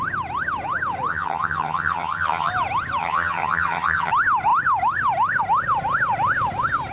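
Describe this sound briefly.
Police escort siren on a fast yelp.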